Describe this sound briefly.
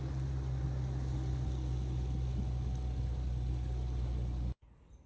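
Small aluminium boat's outboard motor running steadily at cruising speed, with wind and water rushing past.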